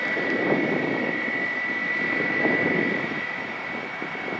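Airbus A320's IAE V2500 turbofan engines at taxi power: a steady high whine over a rushing jet noise, easing slightly in the second half as the airliner rolls past.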